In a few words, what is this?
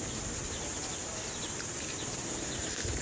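insect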